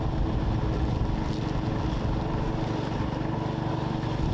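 Ride-on lawn mower engine running steadily as the mower is driven slowly in first gear, with the cutting deck still raised.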